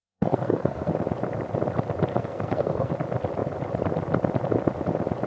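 Crackling and popping of a wood fire: a dense, irregular run of small snaps that starts suddenly about half a second in.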